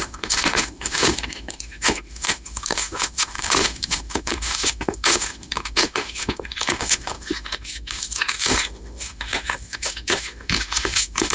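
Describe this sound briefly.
Glossy slime squeezed, stretched and folded by hand, giving rapid irregular sticky clicks and pops, with stretches of softer crackling in between.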